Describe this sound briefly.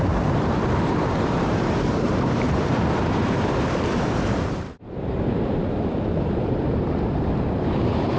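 Sea surf washing in over shoreline rocks.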